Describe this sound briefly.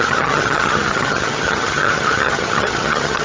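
Fishing reel being cranked: a steady whir from the reel's gears with many small irregular clicks.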